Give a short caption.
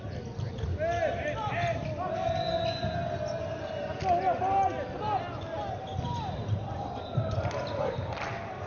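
Volleyball rally on an indoor court: the ball struck by hands and forearms, sneakers squeaking on the court floor, and players shouting calls, echoing in a large hall.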